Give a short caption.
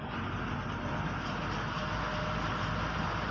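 Diesel engine of a KSRTC bus running steadily under way, with a low engine hum and road and tyre noise.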